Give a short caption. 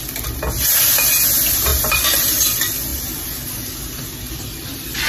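Shrimp sizzling in a frying pan while a metal spoon stirs and scrapes against it with many small clicks.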